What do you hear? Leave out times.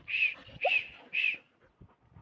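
Hunting dogs yelping and barking in short, high calls, in several clusters, at a green iguana holed up in its burrow: the dogs are baying their cornered quarry.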